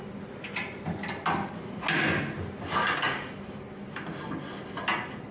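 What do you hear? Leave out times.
Metal clicks and clanks as a wood lathe's tool rest is slid and clamped into position beside a mounted bowl.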